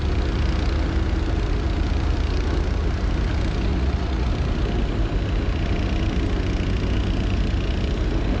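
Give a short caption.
Heavy diesel engines of a CAT AP655F asphalt paver and the dump truck feeding it, running steadily in a continuous low drone.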